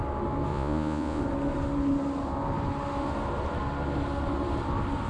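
Evinrude 115 outboard motor running steadily at cruising speed as the boat planes, a constant engine tone over a low rumble of water and wind.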